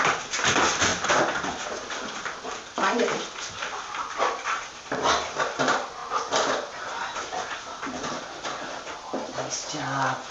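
A yellow Labrador retriever searching among plastic containers on a carpet for a target scent: irregular sniffs, rustles and light knocks as it noses the containers.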